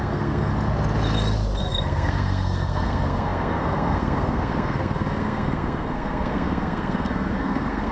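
Team support cars driving past close by; one engine's pitch drops as it goes by about two seconds in, over steady rushing road noise.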